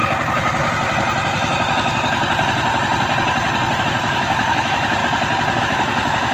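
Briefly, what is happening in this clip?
Two-wheel power tiller's single-cylinder diesel engine running steadily under load as its rotary tines till dry soil.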